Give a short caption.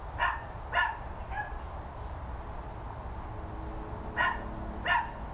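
Dog barking.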